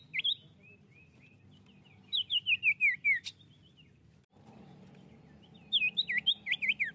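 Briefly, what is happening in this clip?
Common iora (cipoh) singing.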